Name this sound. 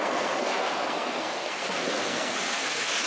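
sea waves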